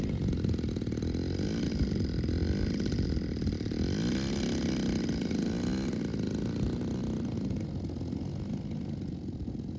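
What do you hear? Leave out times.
DLE 55 single-cylinder two-stroke gas engine and propeller of a Slick 540 model aerobatic plane running as it taxis on grass, the engine speed rising and falling.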